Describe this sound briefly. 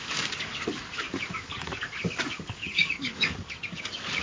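Four-week-old chicks cheeping and peeping in short, rapid calls, over the rustle of brooder bedding being scooped by gloved hands.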